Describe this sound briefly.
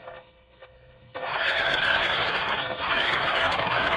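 Ford Falcon GLi station wagon's straight-six doing a burnout on the brakes: engine held at high revs while the rear tyres spin and squeal.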